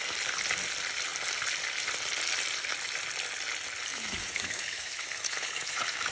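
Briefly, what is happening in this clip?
Whole fish frying in hot oil in a pan, the oil sizzling steadily.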